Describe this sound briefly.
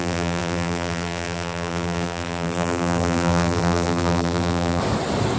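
Ocean surf: waves breaking and washing in.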